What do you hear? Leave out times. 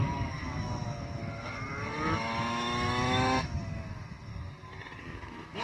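Dirt bike engines under hard throttle, heard from on board one of the bikes. The pitch climbs steeply and drops back at each gear change, over and over.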